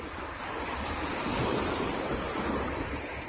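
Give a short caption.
Small sea waves breaking and washing up over a pebble beach.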